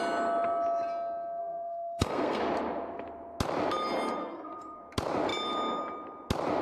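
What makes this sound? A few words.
pistol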